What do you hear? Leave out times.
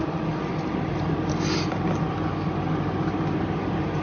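Steady low machine hum of room equipment.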